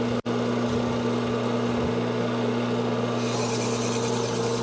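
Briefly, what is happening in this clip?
Sunnen honing machine running with a steady motor hum, its oiled stones grinding inside the bore of a 1979 Suzuki TS125 cylinder as the cylinder is worked back and forth over the mandrel by hand. The bore is being honed out to size for the piston clearance.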